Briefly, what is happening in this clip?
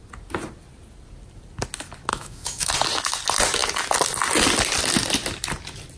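Clicks and crinkles from thin clear plastic slime and clay containers being handled and opened, with scattered small crackles.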